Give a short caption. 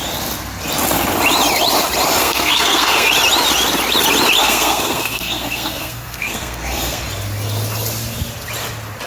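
Arrma Typhon RC buggy's brushless electric motor and drivetrain running in bursts of throttle, with tyres scrabbling on loose dirt, as the newly rebuilt rear differential is run in. Wind rumbles on the microphone.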